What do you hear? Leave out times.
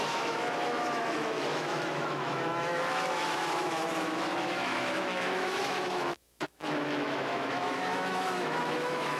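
A field of V8 stock car engines running at race speed around a short oval, the pitch rising and falling again and again as cars go by and work through the turns.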